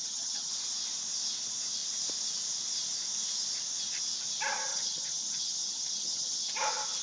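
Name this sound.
dog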